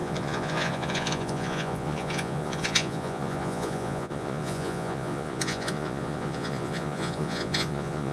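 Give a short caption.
Scattered small clicks and taps of metal grinder parts being handled and fitted together during reassembly of a vintage Garantie hand-crank coffee grinder.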